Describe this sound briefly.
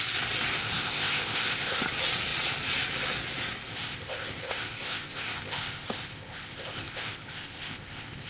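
Food sizzling and crackling as it fries in a pan, with a steady hiss full of small pops that swells and fades.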